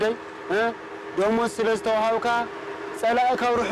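A man's voice calling out loudly in Tigrinya, in long drawn-out phrases that rise and fall in pitch, in three stretches.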